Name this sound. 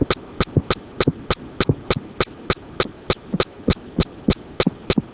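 clicking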